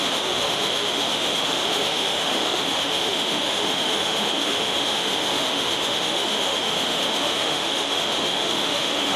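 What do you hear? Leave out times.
Pilfer-proof cap making machinery running, a steady, loud mechanical noise with a strong high hiss and no break or change.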